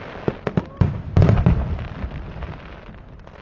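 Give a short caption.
Aerial firework shells bursting.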